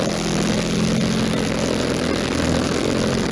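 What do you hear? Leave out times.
ATV engine running under way, with heavy wind noise on the machine-mounted microphone.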